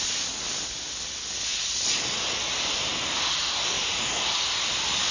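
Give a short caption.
Badger RK Chrome airbrush spraying, a steady hiss of air.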